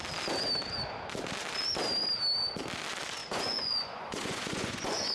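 Aerial fireworks firing in a rapid string of bursts and crackles, each short whistle falling in pitch, about one every second and a half.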